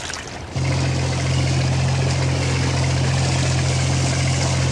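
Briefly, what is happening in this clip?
Water splashing and pouring.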